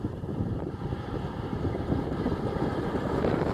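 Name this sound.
truck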